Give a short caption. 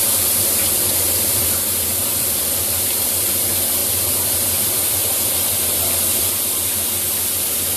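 Quench water spraying and hissing onto a steel shaft being induction surface-hardened on a CNC vertical hardening machine, over a low steady hum.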